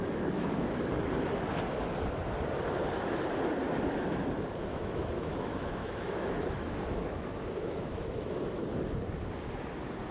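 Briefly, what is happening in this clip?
Ocean surf breaking and washing up a sandy beach, with wind buffeting the microphone: a loud, steady rushing noise.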